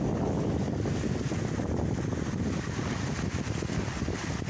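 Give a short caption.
Wind buffeting the microphone: a steady, low, fluttering rush.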